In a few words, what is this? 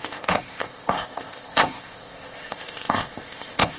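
chopping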